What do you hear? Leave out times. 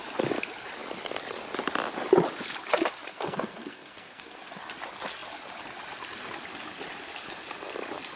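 Horse walking through a shallow rocky creek: hooves splashing and knocking on stone, over the steady trickle of running stream water.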